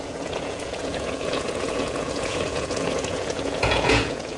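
A pot of squash porridge bubbling and crackling steadily as it simmers, with a single knock about four seconds in.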